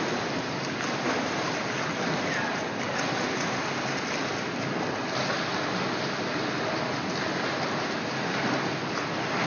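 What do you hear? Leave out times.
Steady wash of splashing, churning water from swimmers doing laps in an indoor pool.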